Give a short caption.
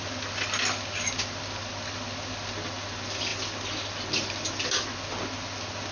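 Pork, onion and soba noodles frying in a frying pan with a soft sizzle. Chopsticks click and tap against the pan now and then.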